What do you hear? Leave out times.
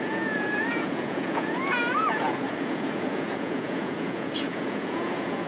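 Steady cabin noise of a Boeing 767-300 airliner on its landing approach, engines and airflow heard from a window seat.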